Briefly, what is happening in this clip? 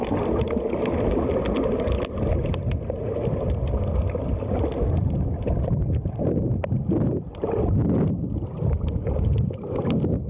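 Muffled, steady water noise picked up by a camera held underwater, an uneven low rush with a few brief dips.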